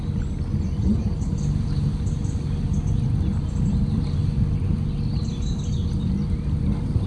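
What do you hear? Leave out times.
Boat engine running at low revs, a steady low rumble with a faint constant hum, as the boat motors slowly out of the marina. Faint high bird chirps come and go over it.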